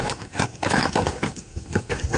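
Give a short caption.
Plastic food containers and camping gear being handled and packed away: irregular clatters, knocks and rustles.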